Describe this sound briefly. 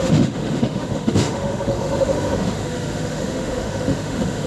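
Diesel engines of a JCB 3DX backhoe loader and a tractor beside it running steadily, with a steady hum throughout.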